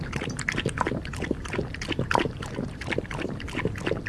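A person drinking water: a run of quick gulps and swallows.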